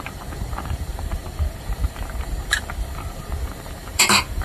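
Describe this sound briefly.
Soup bubbling in a pot on a gas stove, a low steady rumble with faint ticks.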